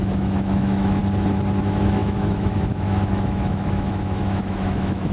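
Motorboat engine running steadily under load while towing a water skier, heard from aboard the boat, with wind noise on the microphone.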